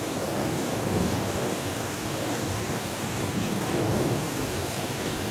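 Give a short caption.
A thunderstorm: steady rain falls while thunder rolls in long low rumbles.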